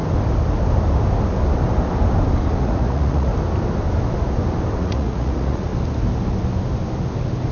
two men from the road work crew are talking about the temporary toilets at the job site, we're about halfway then... soon we dip off the road and through the trees, out into the hot summer sun, across the tracks and find a nice shady spot under a big ponderosa to hang out for a bit...
28 June 2018, 13:50